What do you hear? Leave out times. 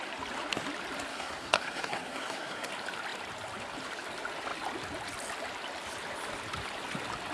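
River current flowing steadily over rocks: a constant rush of water, with a few faint clicks.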